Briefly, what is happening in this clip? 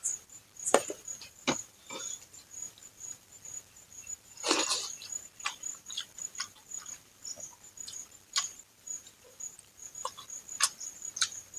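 Close-up eating sounds of rice and greens eaten by hand: scattered sharp mouth smacks and chewing.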